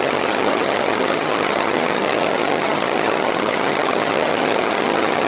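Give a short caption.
Shallow river rapids rushing steadily over boulders, a constant even wash of water.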